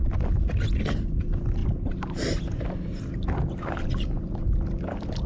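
Irregular scraping and knocking over a low steady hum.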